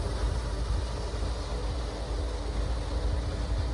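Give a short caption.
Pet grooming blow dryer running, a steady rush of blown air with a low hum beneath it.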